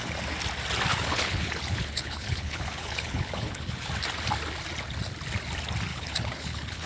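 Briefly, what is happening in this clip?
A boat's motor running low and steady at slow speed.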